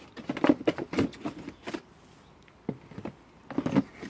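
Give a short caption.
Handling noise: scattered light clicks and rustles as plastic seed trays and plant pots are touched and moved about.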